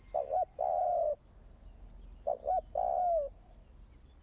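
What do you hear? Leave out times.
Spotted dove cooing.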